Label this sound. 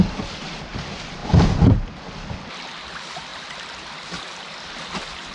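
canoe paddle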